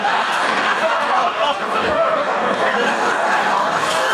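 Crowd of guests talking over one another in a large hall, with scattered chuckles and laughter.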